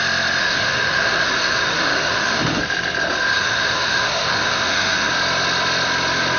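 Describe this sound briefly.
Reciprocating saw (Sawzall) cutting through a metal fuel line.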